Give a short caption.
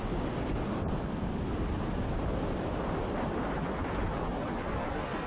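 Steady wash of sea surf with wind buffeting the microphone.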